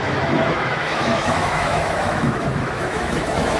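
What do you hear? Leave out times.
Three-rail O-gauge model trains running on the layout track: a steady rolling rumble and motor hum, with occasional sharp clicks.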